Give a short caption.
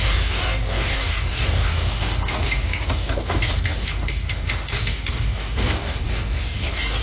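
Soft scraping and rubbing with many small clicks as a young pig-tailed macaque licks and picks food off a tiled floor, over a steady low rumble.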